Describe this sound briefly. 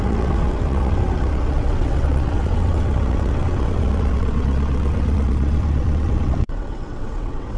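Belarus tractor's diesel engine running steadily, heard from inside the cab.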